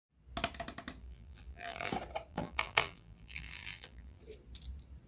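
Plastic toy cookware being handled: a small plastic saucepan knocked and set down on a plastic toy cooktop, giving light clicks and knocks with faint rustling between.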